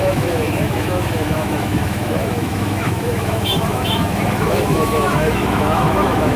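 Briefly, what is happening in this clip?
Busy open-air market ambience: many overlapping background voices and chatter over a steady low rumble of road traffic and engines.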